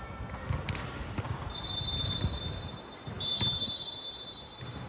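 Volleyball referee's whistle blown in two long blasts, the first about one and a half seconds in and the second straight after it, with a sharp thud of a ball hit about half a second in and a background of players' and spectators' voices.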